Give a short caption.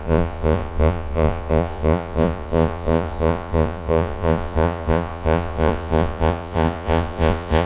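BR Standard Class 4MT 2-6-4 tank locomotive 80078 working hard under power.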